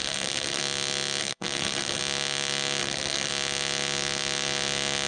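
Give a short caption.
AC TIG welding arc on aluminum pipe.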